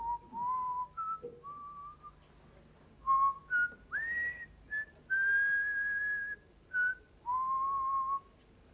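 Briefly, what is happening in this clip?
A man whistling a tune by mouth.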